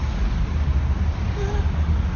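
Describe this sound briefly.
Road traffic on a city street: a steady low rumble.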